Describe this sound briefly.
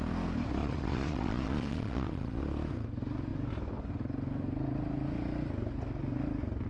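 Yamaha Raptor 700 ATV's single-cylinder engine running steadily and loud while riding off-road.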